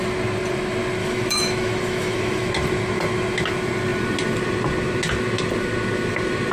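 Wooden spatula clicking and scraping against a non-stick wok while stir-frying shredded white radish, in irregular strokes about a dozen times, over a steady background hum.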